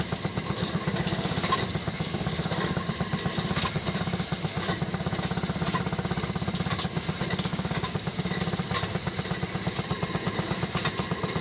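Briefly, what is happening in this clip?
Railroad speeder's small engine running steadily under way.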